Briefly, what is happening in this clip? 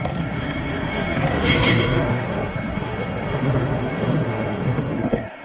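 Simulated sound of an Alsthom ALD diesel-electric locomotive hauling a train past.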